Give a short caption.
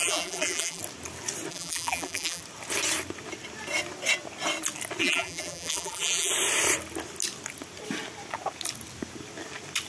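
Close-up chewing and mouth-eating sounds of a person eating pickled salad with his fingers, with frequent sharp lip smacks and clicks and short crunchy bursts.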